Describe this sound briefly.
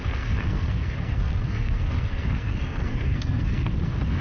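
Wind buffeting the microphone of a camera riding on a mountain bike going downhill, over the steady rumble of tyres rolling on a dirt and rock trail.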